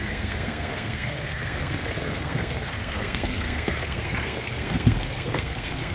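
Small garden fountains running, a steady trickling and splashing of water. A brief low thump about four and a half seconds in.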